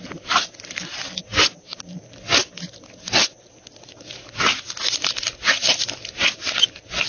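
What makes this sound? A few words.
slime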